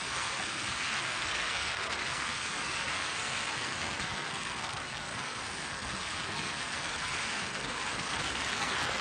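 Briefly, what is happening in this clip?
Wind and water rushing past a speed boat at high speed, heard from the open cockpit as a steady, loud hiss with wind buffeting the microphone; the boat's engines run underneath it.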